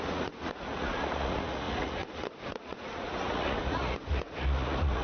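Aerial firework shells bursting and crackling overhead, with several sharp bangs and a couple of deep booms about four to five seconds in.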